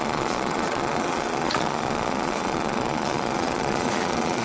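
Elmo ST1200HD Super 8 film projector running steadily, its motor and film transport making a constant mechanical whir. A short click comes a little under two seconds in.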